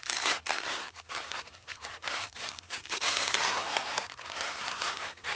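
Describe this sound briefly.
A narrating voice played through a phone's small speaker, heard choppy and crackly with many small clicks.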